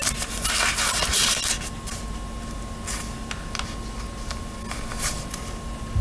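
Thin Bible pages rustling as a book is leafed through for about the first two seconds, then a few faint soft ticks of paper or handling.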